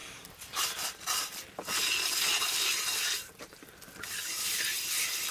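Scraping and rubbing in two stretches of a couple of seconds each, with a few short knocks.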